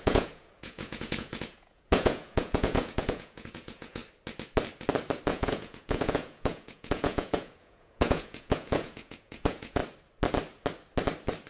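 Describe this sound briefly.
Lesli Thunder Kong XXL firework batteries firing.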